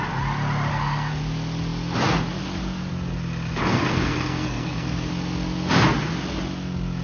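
Motor vehicle engine running with a steady low drone that shifts slightly in pitch. Three loud short knocks come about two seconds apart.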